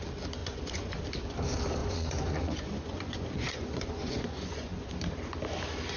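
A sheet of origami paper being folded and creased by fingers against a tabletop: light rustling and scattered small taps and clicks, a little louder about one and a half seconds in.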